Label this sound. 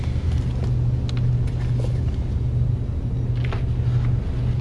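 guitar handling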